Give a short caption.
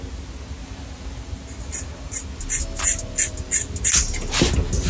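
Scissors snipping through curly hair as heat-damaged ends are cut off.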